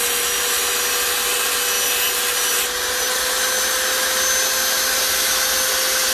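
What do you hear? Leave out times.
A small electric power tool runs steadily with a rasping, grinding noise.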